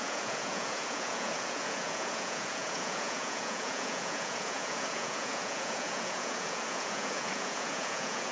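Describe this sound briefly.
Creek water rushing over a rocky riffle: a steady, unbroken rush of flowing water.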